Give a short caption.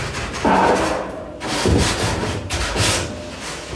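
Repeated rubbing strokes of hand work on closet shelving, like hand sanding.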